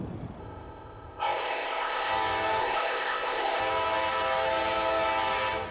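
Locomotive air horn, a Nathan K5LA five-chime on CSX GE AC44CW 173, sounding one long steady chord blast for a grade crossing. It starts sharply about a second in and cuts off near the end, over a low rumble.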